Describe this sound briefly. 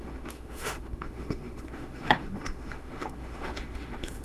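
A person eating close to a microphone: chewing and biting mouthfuls of marinated-salmon rice bowl and beef bulgogi hot pot, with scattered small clicks and a few louder mouth sounds.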